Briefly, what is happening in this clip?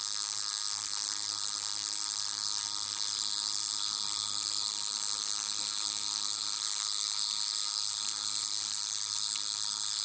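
Deki Irons Sensei rotary tattoo machine running at about 7 volts, a steady, unbroken buzz as the needle pulls one long line through practice skin.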